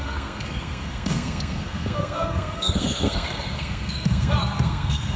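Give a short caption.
A basketball bouncing and being dribbled on a hardwood gym floor, with irregular thuds that echo in a large hall.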